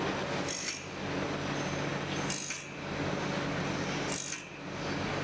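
Band saw blade sharpening machine running: its electric motor drives a grinding wheel that grinds the blade's teeth one after another in a steady cycle. Over the motor's constant hum, the sound breaks briefly and flares high about every two seconds as each tooth is done.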